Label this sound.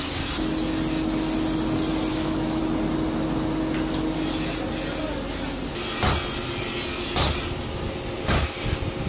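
blacksmith hammer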